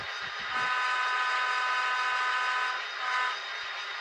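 Model diesel locomotive's sound-decoder air horn, played through the loco's small onboard speaker: one long blast, then a short one near the end, over a steady hiss of the decoder's diesel engine sound.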